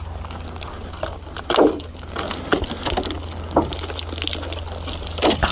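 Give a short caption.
Plastic gallon water jug being handled and emptied to recover the bullet.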